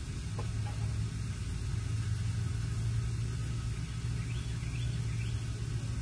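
A steady low rumble, with a small bird chirping three quick rising notes about four seconds in.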